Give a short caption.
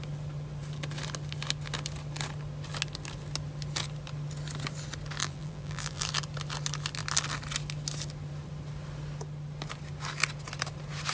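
Clear plastic bags and paper die-cuts being handled: repeated crinkling and rustling with short sharp crackles throughout.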